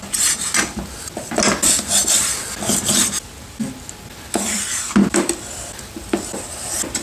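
Large kitchen knife cutting and trimming a block of cured Dragon Skin 30 silicone rubber: faint, irregular scraping slices, with a sharp knock about five seconds in.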